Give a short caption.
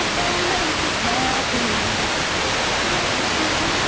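FM radio receiver (Tecsun PL-606) tuned to a station too weak to hold, giving a steady static hiss. Faint traces of the broadcast show through the noise a couple of times, the sign of the signal almost gone between aircraft reflections.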